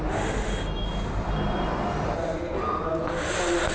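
Cloth drawstring bag rustling and crinkling as a charger and its cable are pulled out by hand, with a close, rumbling handling noise on the microphone. There are two louder hissy rustles, about half a second in and near the end. Faint voices are in the background.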